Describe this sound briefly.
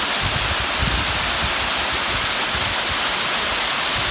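Crabtree Falls, a waterfall spilling down a steep rock face into a pool, making a steady rushing hiss of falling and splashing water.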